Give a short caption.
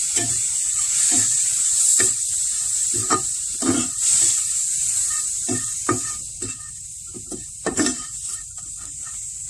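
Vermicelli sizzling in a hot non-stick frying pan just after a few spoonfuls of water are sprinkled on to soften it, while a metal spatula stirs it and scrapes the pan.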